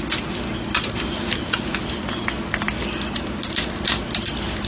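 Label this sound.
food handling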